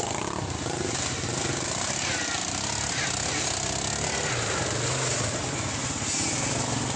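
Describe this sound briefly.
Quad (ATV) engines revving up and dropping back again and again as the quads ride the trail, the pitch wavering up and down throughout.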